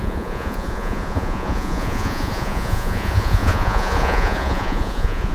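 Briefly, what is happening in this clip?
Road traffic driving past close by: cars and trucks on the overpass.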